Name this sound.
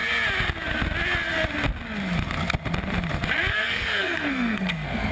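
kart engine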